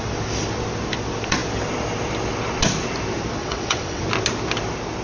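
Sharp clicks and light knocks from a hand handling the switches and wiring of a homemade fireworks firing box. A few isolated clicks, the loudest about two and a half seconds in, then a quick run of lighter ticks about three and a half to four and a half seconds in.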